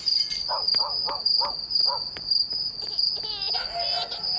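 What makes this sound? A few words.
cricket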